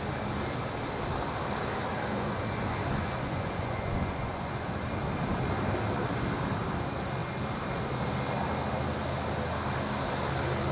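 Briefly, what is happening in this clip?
Silver Airways ATR 42-600 twin turboprop on landing approach, its Pratt & Whitney PW127M engines and six-bladed propellers running with a steady low propeller hum under a broad drone. The sound grows gradually louder as the aircraft nears.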